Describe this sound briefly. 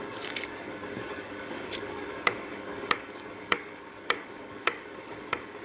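Kitchen knife chopping chocolate crumble dough into small cubes.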